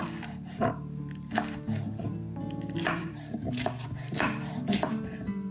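Kitchen knife slicing green chillies on a wooden cutting board: about eight sharp chops of the blade on the board at an uneven pace.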